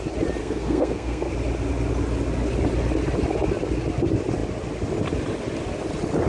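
Boat motor running with a steady low hum, water rushing and splashing past the hull, and wind buffeting the microphone; the hum drops away near the end.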